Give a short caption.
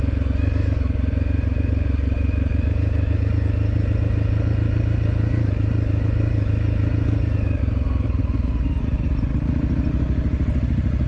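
Dirt bike engine running under way.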